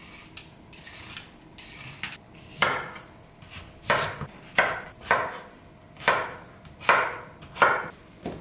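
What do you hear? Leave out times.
A chime rings.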